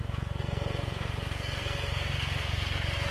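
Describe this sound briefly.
A motor's low rumble grows steadily louder.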